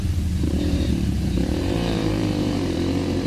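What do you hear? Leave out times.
Dirt bike engine revving up and down as the bike is ridden along a rough dirt trail, heard from on the bike.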